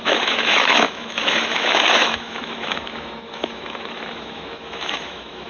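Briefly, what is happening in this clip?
Papery crinkling and rustling as a bald-faced hornet nest's paper envelope and the shrub leaves around it are handled.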